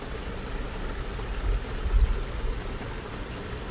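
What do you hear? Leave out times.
Steady hiss of running water.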